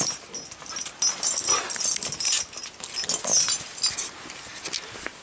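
Small shaggy dog on a chain giving short, irregular yaps as it jumps for a pear held above it, its metal chain clinking and rattling. It quietens near the end.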